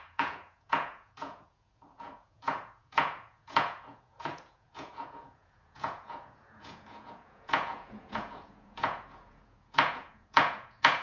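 Kitchen knife chopping chilies on a cutting board: sharp knocks of the blade on the board, about two a second, softer for a couple of seconds midway. The chopping stops shortly before the end.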